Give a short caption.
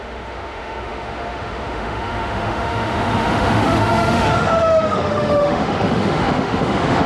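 Venice Simplon-Orient-Express passenger train, hauled by an SNCF BB 26000 electric locomotive, approaching and passing at speed.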